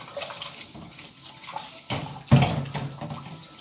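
Water sloshing and splashing in a kitchen sink as pots and pans are washed by hand, with a louder stretch a little past halfway.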